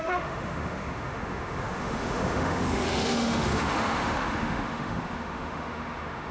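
Two short toots of a tram-train's horn, followed by the rush of a passing vehicle that swells to a peak about three and a half seconds in and then fades.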